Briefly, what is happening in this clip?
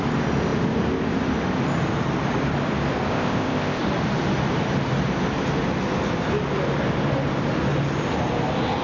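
Steady city traffic noise mixed with the low hum of a rubber-tyred Bombardier Innovia APM 300 people mover rolling slowly along its concrete guideway into the station.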